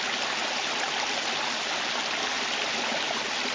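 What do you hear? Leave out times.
A small waterfall and its stream: water rushing and trickling over rocks in a steady, even splash.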